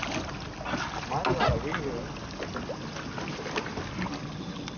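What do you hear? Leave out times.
Low, steady noise of water and wind beside a boat's hull at sea.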